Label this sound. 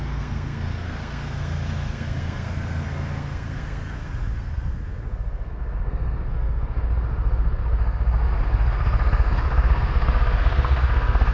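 vehicle engine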